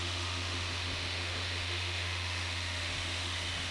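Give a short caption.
Handheld electric polisher with a foam pad running steadily on a fiberglass gelcoat boat hull, working polish into the surface with a steady low hum.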